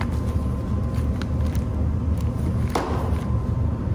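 A new high-pressure fuel pump being handled on a metal tray: a few faint clicks and one sharp knock about three seconds in, over a steady low rumble of shop background noise.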